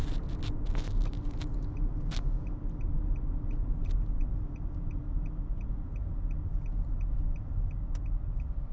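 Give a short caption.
Steady road and engine rumble inside a moving Nissan sedan's cabin.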